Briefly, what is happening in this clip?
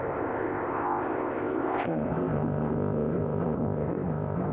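Loud, steady jet roar from a large formation of military jets flying overhead.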